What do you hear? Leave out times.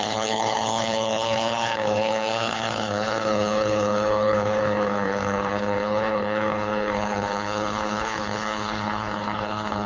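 Homemade RC boat's 21.2 cc Echo string-trimmer two-stroke engine with a straight-pipe exhaust, running at high revs.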